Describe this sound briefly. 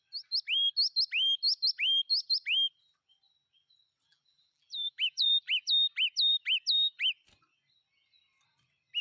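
Yellow-cheeked tit singing: seven bursts of loud, quickly repeated notes, each note slurring sharply downward.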